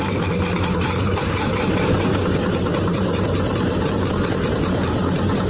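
Diesel engines of hydraulic excavators running steadily as they dig in rock, a constant low drone.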